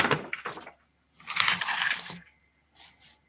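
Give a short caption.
Scattered rustling and crinkling noises in a few short bursts.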